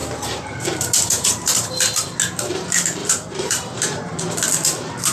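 Crisp fried pani puri shells being cracked open with fingertips by several hands at once: a quick, irregular run of sharp crackles and clicks.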